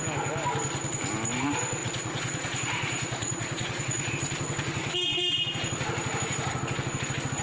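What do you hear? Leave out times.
A motorcycle engine running steadily.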